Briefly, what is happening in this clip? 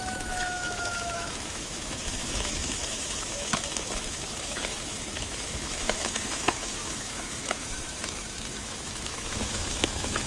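Fat from spit-roasting whole chickens dripping onto hot charcoal, sizzling steadily with scattered sharp crackles and pops.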